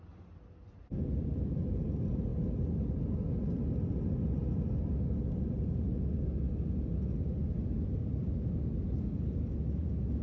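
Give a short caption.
Jet airliner cabin noise from a window seat over the wing, an Airbus A320-family jet: a loud, steady low rumble of engines and airflow.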